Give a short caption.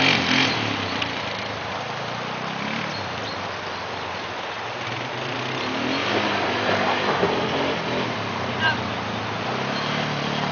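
Polaris ATV engines running and revving as the quad bikes drive along a dirt trail, the pitch rising and falling several times, over a steady rush of creek water.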